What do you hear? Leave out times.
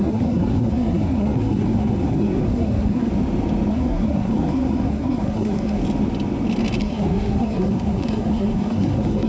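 Steady engine and tyre noise of a car driving along a paved road, heard from inside the cabin as a low, even rumble.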